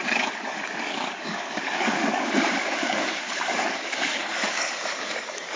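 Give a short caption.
Horses wading through a shallow river, their legs splashing through the water.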